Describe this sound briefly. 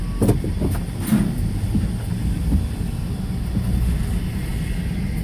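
Inside a car driving slowly: a steady low rumble of engine and tyres.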